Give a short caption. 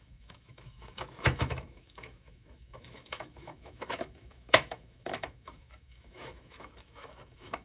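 3D-printed plastic crate panels being snapped together and handled: irregular sharp plastic clicks and snaps, with plastic rubbing and scraping between them.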